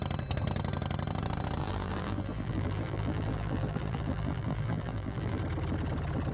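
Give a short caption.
Motorcycle engine running at low revs as the bike rolls slowly, looking for a parking space.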